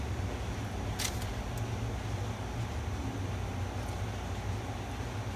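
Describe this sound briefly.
A steady low hum with a few light clinks of a ceramic plate on a tiled counter.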